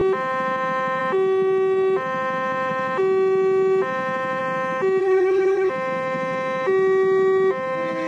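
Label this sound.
level crossing alarm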